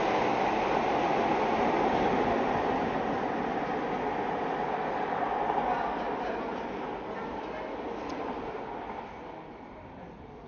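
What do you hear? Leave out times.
Class 47 diesel locomotive passing close by, its Sulzer V12 engine running.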